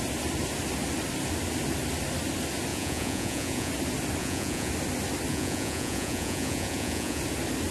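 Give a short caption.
Steady rushing of a fast, flood-swollen river churning over rapids.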